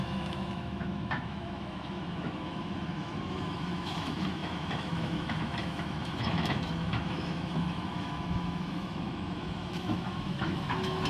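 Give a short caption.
Hitachi crawler excavator's diesel engine running steadily as it digs, with occasional knocks and clanks from the bucket and the moving earth.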